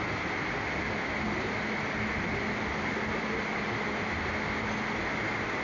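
Steady, even rushing ambience of a busy indoor market hall, with no distinct events standing out.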